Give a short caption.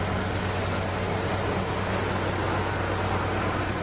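Steady, loud mechanical drone: a low hum with several steady tones above it, like a motor running without a break.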